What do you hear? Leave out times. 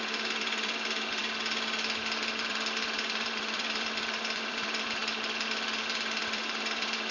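Film projector running as the old reel plays: a steady, rapid mechanical clatter under a constant hum.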